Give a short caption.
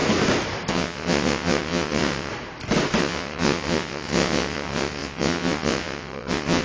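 Aerial fireworks going off in rapid succession, a near-continuous volley of overlapping bangs and crackles with only brief lulls.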